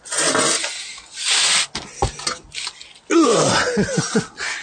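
A man grunting and groaning with effort about three and a half seconds in while forcing a new exhaust pipe into place under a car, after a few short scrapes and a knock from the metal pipe.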